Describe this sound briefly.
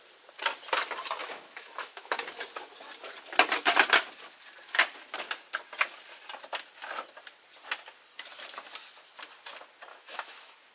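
Irregular rustling, crackling and light knocks, like dry bamboo or leaves being handled.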